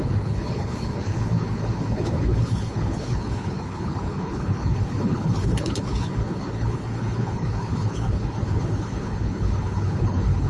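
Honda CR-Z driving slowly on a snow-covered road, heard from inside the cabin: a steady low rumble of engine and tyres in the snow.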